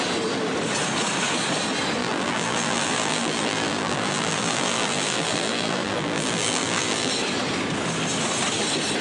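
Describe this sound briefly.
Norfolk Southern double-stack intermodal train's loaded well cars rolling past: a loud, steady rumble of steel wheels on the rails with a rhythmic clickety-clack.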